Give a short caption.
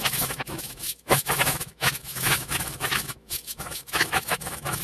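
Small neodymium magnet balls clicking and clattering in quick, uneven runs as strands of them are snapped down onto each other into flat hexagonal layers, with a few short pauses.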